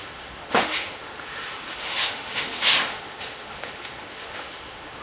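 A tray of cups set down on a low table with one sharp knock, followed by a few light clatters as the cups and small items on it are moved about.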